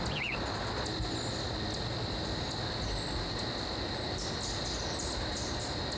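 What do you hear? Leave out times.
Autumn woodland ambience: a steady high insect trill.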